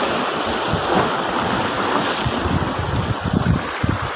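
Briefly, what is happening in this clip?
Small waves washing over rocks at the shoreline, with wind buffeting the microphone.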